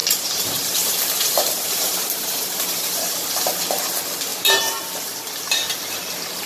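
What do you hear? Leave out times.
Sliced onions and curry leaves sizzling as they sauté in oil in a stainless steel pot, stirred with a perforated steel ladle that scrapes and clinks against the pot.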